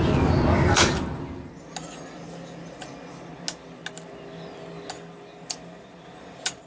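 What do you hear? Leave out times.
Spoon stirring a chopped chickpea and vegetable salad in a bowl, with three sharp clinks of the spoon against the bowl.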